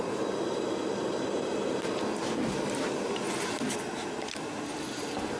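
Military Coleman 200A infrared lantern burning, its pressurized burner giving a steady hiss, with a few light clicks and a knock about two and a half seconds in.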